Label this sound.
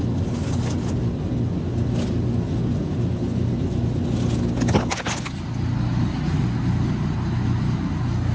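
oil pan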